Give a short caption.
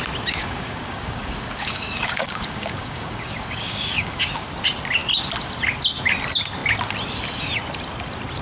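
Waterbirds calling on a pond.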